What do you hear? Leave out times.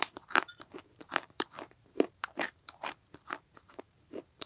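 Teeth biting and chewing pieces of a fired terracotta clay saucer: rapid runs of sharp, brittle crunches in three bouts, with two short pauses between them.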